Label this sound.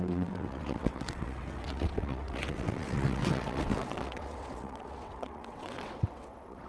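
footsteps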